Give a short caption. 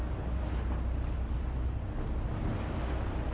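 Boat engine running steadily under way, a constant low hum, with water rushing along the hull and wind buffeting the microphone.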